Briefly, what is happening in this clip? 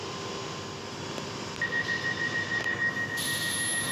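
London Underground Piccadilly line 1973 Stock train running through the tunnel between stations.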